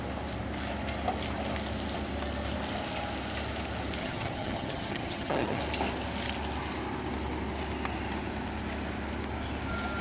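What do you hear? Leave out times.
Traffic and construction-site noise.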